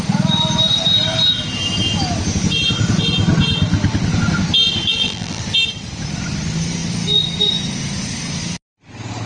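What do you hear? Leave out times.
Street traffic: motorbike and scooter engines passing.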